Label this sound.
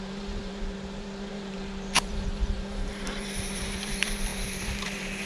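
fuse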